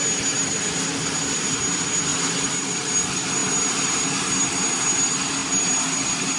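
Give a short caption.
Aérospatiale SA341 Gazelle helicopter's Turbomeca Astazou turboshaft running steadily on the ground, a loud, even engine noise with a steady high-pitched turbine whine.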